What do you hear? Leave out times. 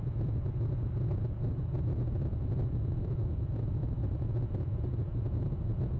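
Steady low rumble with hiss from an outdoor wildlife webcam's microphone, with no distinct bird calls standing out.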